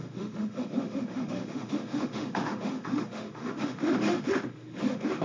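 Fine-toothed back saw cutting through a small wooden dowel by hand, a steady run of short back-and-forth rasping strokes as it slices off a thin ring.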